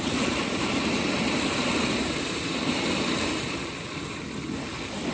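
Water running over rocks in a stony channel beside a black water pipe: a loud, steady rushing hiss that eases slightly about four seconds in.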